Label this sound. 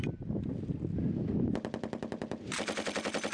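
machine gun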